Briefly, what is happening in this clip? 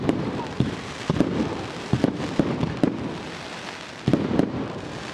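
Aerial fireworks bursting in a fast, continuous display.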